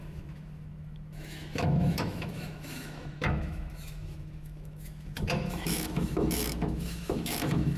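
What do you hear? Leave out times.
Socket ratchet wrench clicking in short runs, with metal scrapes and knocks, as the bolts holding sacrificial anodes to a steel boat hull are turned.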